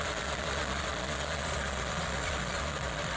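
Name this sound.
diesel engine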